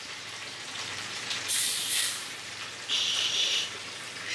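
Carbonated soda water fizzing with a steady crackling hiss, broken by three short, louder hisses about a second and a half apart as the soda is poured or the bottle is opened.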